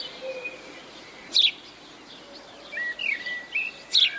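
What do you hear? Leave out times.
Birdsong.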